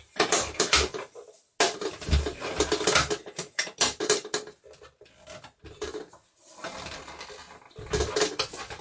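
Hard plastic knocking, clicking and clattering as a Tetra EX 800 Plus canister filter's housing is turned over and its head worked loose to open it.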